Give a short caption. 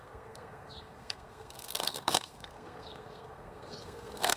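Long-handled loppers cutting climbing rose canes.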